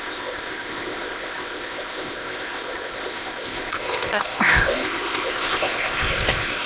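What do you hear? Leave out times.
Shallow stream running steadily over a stony bed.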